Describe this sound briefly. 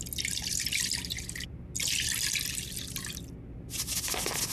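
Kitchen food-prep sounds in several short segments: ingredients poured into bowls.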